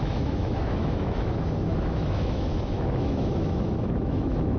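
Wind on the microphone and rushing water as an outboard-powered fishing boat runs at speed, throwing up a wake; a steady, even noise.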